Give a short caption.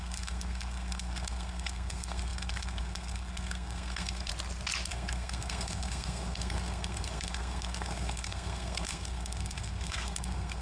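Fire crackling in a glass-fronted fireplace: faint, irregular sharp pops and clicks over a low steady hum.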